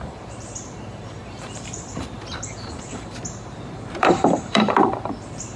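A dog barking three times in quick succession about three and a half seconds in, while small birds chirp faintly throughout.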